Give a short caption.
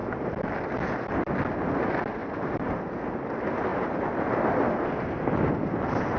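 Wind rushing over a helmet-mounted camera's microphone while skiing downhill, mixed with skis scraping and sliding on packed snow in surging turns.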